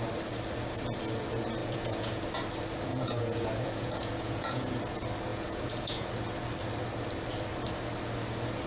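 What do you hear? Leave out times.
Scattered light clicks and clinks of a cooking utensil against a pot as dough balls are turned in deep-frying oil.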